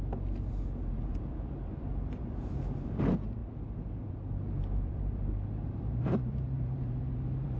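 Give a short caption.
Steady low rumble of a car's engine and tyres on a wet road, heard from inside the cabin.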